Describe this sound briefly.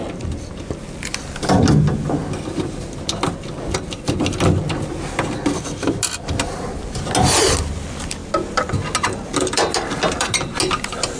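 Cordless drill-driver with a T20 Torx bit running in short bursts, backing out machine screws, with metal clicks and clinks from the screws, nuts and an open-end wrench between the bursts.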